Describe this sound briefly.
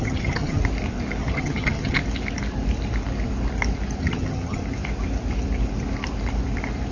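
A cat lapping water from a pet water fountain.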